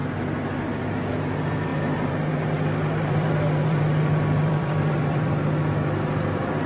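Farm tractor engine running steadily as it tows a track harrow past, its low hum growing louder from about a second in.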